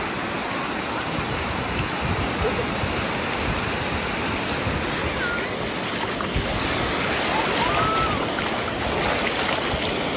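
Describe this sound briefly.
Surf on a sandy beach: small waves breaking and washing over wet sand in a steady rush.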